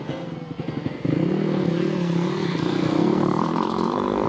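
Kawasaki KLX250 dirt bike's single-cylinder four-stroke engine running under throttle. It is quieter at first, then jumps louder about a second in and stays loud and steady as the bike rides close by.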